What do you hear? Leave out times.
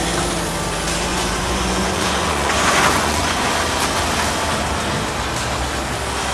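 Moving off-road vehicle: a steady low engine and tyre rumble on a rough dirt track.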